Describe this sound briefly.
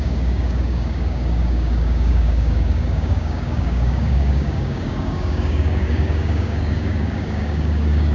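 Jet airplane flying over the ocean.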